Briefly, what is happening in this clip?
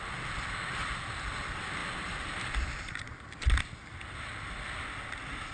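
Skis hissing and scraping over packed snow on a downhill run, the swish rising and falling with the turns. Scattered knocks run through it.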